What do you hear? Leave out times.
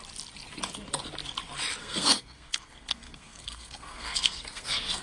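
A man eating close to the microphone, chewing rice, pork and pea leaves with wet mouth clicks and smacks and slurping in strands of the greens.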